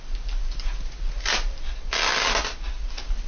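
Stone pot heating on a wood-burning stove: scattered crackles over a steady low rumble, with a short hiss about two seconds in.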